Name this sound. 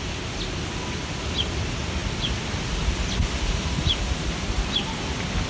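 animal call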